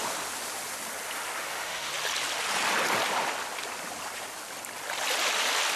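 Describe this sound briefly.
Small waves washing onto a beach.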